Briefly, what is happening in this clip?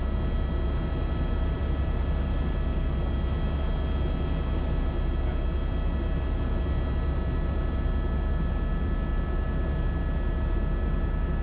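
Helicopter in steady flight: a constant drone of rotor and engine with several steady high whining tones from the turbine, unchanging throughout.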